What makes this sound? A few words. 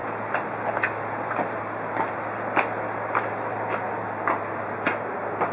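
footsteps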